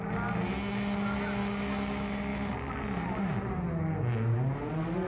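Rally car engine at high revs, holding a steady pitch for about three seconds. It then falls and climbs again as the driver lifts off and shifts through the course.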